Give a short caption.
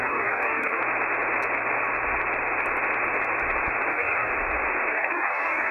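Shortwave static from an RTL-SDR receiver tuned in upper sideband to 10.263 MHz in the 30-metre band: a steady, even hiss with the highs cut off by the sideband filter, and a faint steady tone from an unmodulated carrier. No voice or numbers come through.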